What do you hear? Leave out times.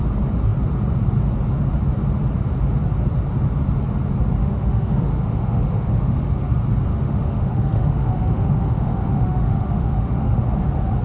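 Steady running noise heard inside the passenger cabin of an E2 series Shinkansen train in motion, mostly a low rumble.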